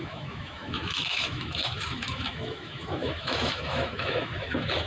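A woman chewing food close to the microphone while eating with her hands, with irregular crunches and wet mouth clicks. The loudest crunch comes a little over a second in.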